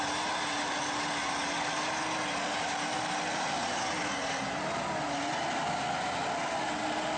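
Electric winch on a Mitsubishi Pajero's front bumper hauling in its line under load: a steady whine that sags in pitch a couple of times past the middle as the stuck vehicle is pulled up the muddy slope.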